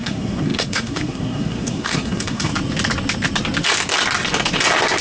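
Small packet of crushed chili peppers crinkling and crackling as fingers work it open, the crackles sparse at first and getting much busier about four seconds in.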